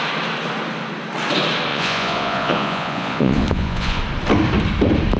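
Thumps and knocks in a hockey rink over steady background noise. A low rumble sets in about three and a half seconds in, followed by a quick cluster of sharp knocks.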